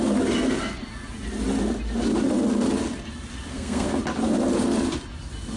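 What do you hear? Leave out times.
Bissell Grand Rapids manual carpet sweeper pushed back and forth over carpet.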